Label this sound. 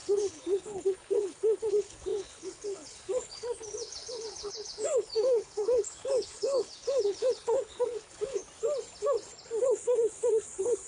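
bird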